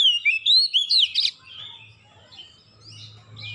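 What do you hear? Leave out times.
Oriental magpie-robin singing.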